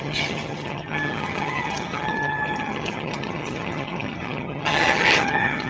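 Pan of patola and misua soup simmering with a steady hiss. Over it a bird calls: a drawn-out call a little over half a second in, and a louder, shorter one near the end.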